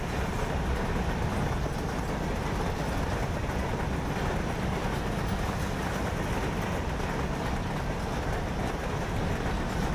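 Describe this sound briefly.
A long freight train of covered goods wagons passing close at speed: a steady, loud noise of its wheels running on the rails.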